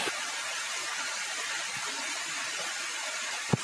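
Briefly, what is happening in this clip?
Old engine oil draining from a Bajaj DTS-i motorcycle engine's sump drain hole into a steel bowl: a steady trickling hiss.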